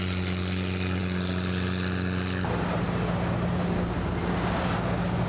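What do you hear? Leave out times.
Boat engine running at a steady pitch.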